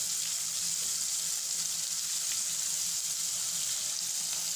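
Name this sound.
frying fish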